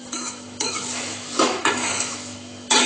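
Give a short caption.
Steel spoon stirring and scraping thin vermicelli frying in ghee in a stainless steel kadai.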